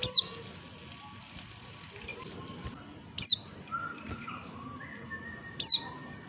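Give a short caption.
Female white-eye (pleci) calling.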